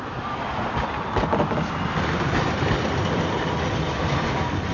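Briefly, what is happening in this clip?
Tosaden streetcar passing.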